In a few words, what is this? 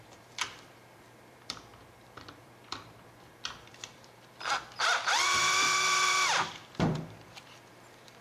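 cordless screwdriver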